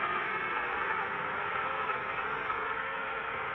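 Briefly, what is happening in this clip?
FPV drone's motors and propellers whining steadily in flight.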